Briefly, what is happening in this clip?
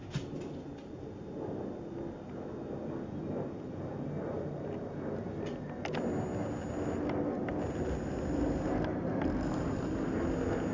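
Low rumble of a twin-engine jet airliner flying high overhead, growing steadily louder.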